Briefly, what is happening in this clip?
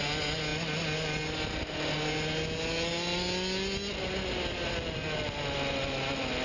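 Rotax DD2 shifter kart's 125cc two-stroke engine at full racing effort, heard from the driver's helmet.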